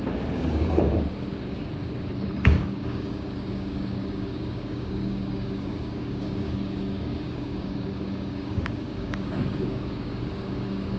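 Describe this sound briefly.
Door-closing chime.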